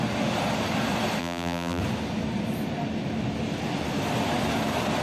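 Passenger train running on the line: a steady rumble of wheels on rail with a faint constant hum, and a single knock about two seconds in.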